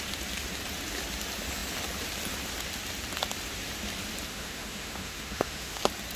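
Soft, steady hiss of rain falling in woodland, with a few sharp taps in the second half.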